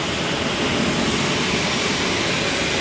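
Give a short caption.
Steady hissing machinery noise of a steel fabrication workshop.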